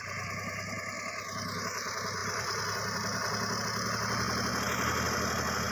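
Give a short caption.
Fiat 480 tractor's three-cylinder diesel engine running under load while it pulls a tillage implement through the flooded paddy's mud.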